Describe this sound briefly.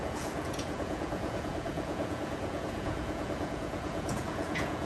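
Udon noodle-making machine running with a steady mechanical sound and a few light clicks.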